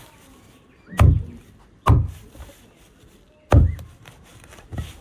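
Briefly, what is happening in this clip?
Cleaver chopping a pile of fresh herbs on a wooden stump block: about five sharp, unevenly spaced chops, the last one lighter.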